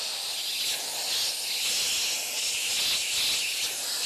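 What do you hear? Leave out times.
Vacuum cleaner running with a crevice tool drawn along the seams of a leather car seat: a steady rushing hiss of suction that wavers as the nozzle moves.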